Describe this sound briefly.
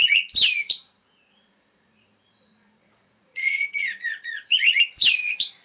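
Orange-headed thrush (anis merah) singing loudly in bursts of rapid whistled notes that glide up and down.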